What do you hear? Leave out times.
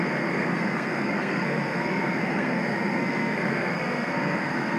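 Steady hum and hiss inside a stationary TTC streetcar, with a faint steady whine running through it.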